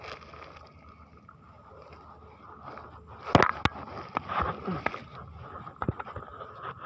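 Footsteps in flip-flops scuffing on a concrete seawall, with knocks and rubbing from a handheld camera being carried while climbing. The loudest knocks come about three and a half seconds in. A steady hum runs underneath.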